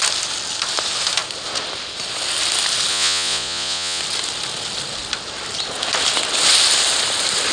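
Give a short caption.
Boots stepping through dry, matted grass: a steady crackling rustle with many small sharp snaps, swelling and easing with each stride.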